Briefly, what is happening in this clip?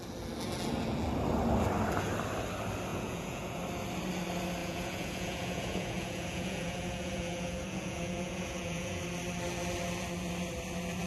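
Cars passing on the road.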